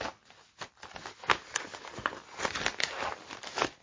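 Plastic packaging and printed paper sheets of a cross-stitch kit crinkling and rustling as they are handled and pulled out, in irregular crackles.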